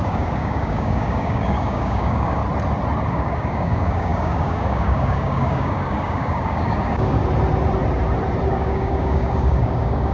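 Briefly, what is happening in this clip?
Steady road traffic on a city street: vehicle engines and passing cars running continuously.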